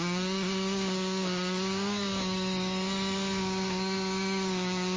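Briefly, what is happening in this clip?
Husqvarna 592XP two-stroke chainsaw cutting through white oak at full throttle.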